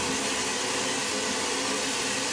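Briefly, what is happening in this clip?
Vapor blasting gun spraying a water-and-media slurry with compressed air: a steady, loud hiss with a steady hum beneath it.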